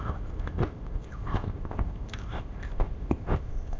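Crunching and chewing of frozen matcha ice close to the microphone, a quick run of irregular sharp cracks, with a metal spoon scraping a scoop out of the icy block.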